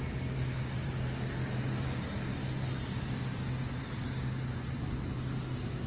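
Turboprop airliner, an ATR 72, rolling out on the runway with its engines and propellers giving a steady low drone over a haze of noise.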